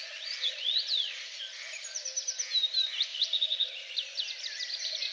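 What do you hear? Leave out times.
Several songbirds singing at once, overlapping chirps and trills that swell and fade in waves.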